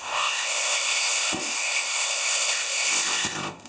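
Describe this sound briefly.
Electric motors of a robot's cube-gripper prototype spinning its intake wheels, a loud power-tool-like whir in bursts.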